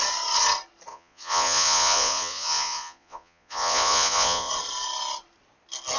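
Turning tool cutting a cocobolo duck-call blank spinning on a wood lathe at about 1800 rpm: a hissing, scraping cut that comes in four stretches of about a second and a half. The sound drops out abruptly between them.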